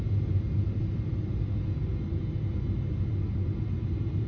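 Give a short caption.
Steady cabin noise of a Boeing 777-300ER descending on approach, heard from a window seat over the wing: its GE90-115B jet engines and the airflow make an even low rumble, with a few faint steady tones above it.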